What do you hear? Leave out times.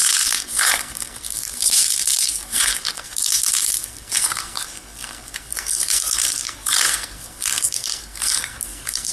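Dried, painted clay skin cracking and tearing in repeated crackly bursts as hands squeeze and pull it apart, with the soft clay underneath squished between the fingers.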